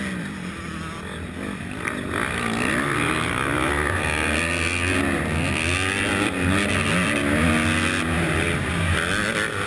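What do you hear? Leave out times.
250 motocross bike engine revving hard, its pitch rising and falling over and over as it is worked through the gears on the track.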